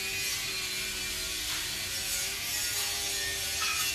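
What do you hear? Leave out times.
Handheld angle grinder working a steel frame: a harsh hiss of the disc on metal over the motor's whine. The whine dips and recovers as the disc is pressed into the work.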